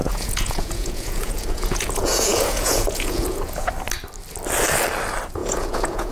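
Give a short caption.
Close-miked chewing of hand-fed mouthfuls of rice and dry-fried vegetables, full of sharp wet mouth clicks and smacks.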